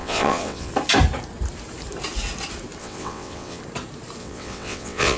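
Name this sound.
spoon stirring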